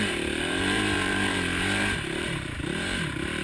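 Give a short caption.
Enduro motorcycle engine heard on board while the bike is ridden along a rough woodland trail.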